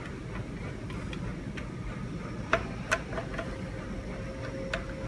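Light clicks and ticks of a Phillips screwdriver snugging up screws into the plastic housing of a Precision Planting vSet2 seed meter to hold on a gearbox, with two sharper clicks a little past halfway and another near the end.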